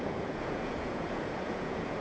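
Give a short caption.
Tornado wind and heavy rain making a loud, steady rushing noise.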